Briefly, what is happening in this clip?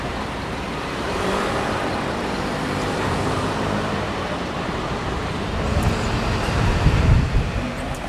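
City street traffic.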